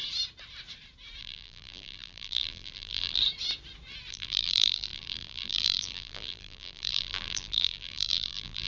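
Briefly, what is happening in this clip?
Zebra finches chirping: many short, high, wavering calls in quick runs, busy throughout with a few brief lulls, over a faint low rumble.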